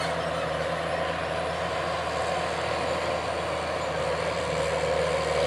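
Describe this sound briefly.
New Holland TG210 tractor's diesel engine running steadily under load as it pulls a field tillage tool.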